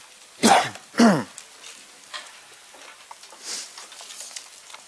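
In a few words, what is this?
cough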